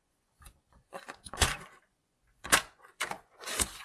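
Clicks and taps of paper being lined up on a plastic paper trimmer, with a short paper rustle between them; the sharpest clicks come near three seconds in and again just before the end.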